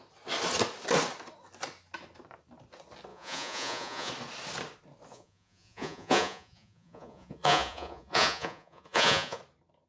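Cardboard and plastic packaging of a trading card collection box being handled and pulled open, incredibly loud. It gives a series of sharp crackles and snaps, with a longer rustle about three and a half seconds in and the loudest snaps near the end.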